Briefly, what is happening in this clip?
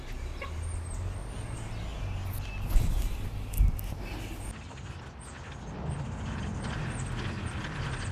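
Outdoor backyard ambience: faint high bird chirps over a low rumble.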